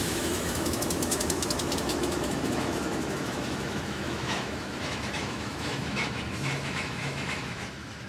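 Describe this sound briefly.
Slow-moving freight train rolling by, its steel wheels clicking and clattering over the rail joints above a steady rumble.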